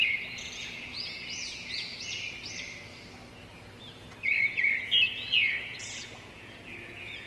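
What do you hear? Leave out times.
Small birds chirping in repeated bursts of quick, high chirps, with quieter spells between, over a faint steady hum.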